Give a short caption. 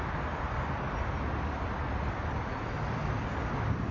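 Steady road traffic noise from a busy multi-lane city road, cars passing with continuous tyre and engine sound.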